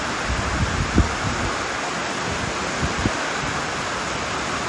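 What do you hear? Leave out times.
Heavy rain mixed with hail pouring steadily onto corrugated metal roofs and shade canopies, a dense continuous hiss.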